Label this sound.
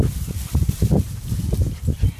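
footsteps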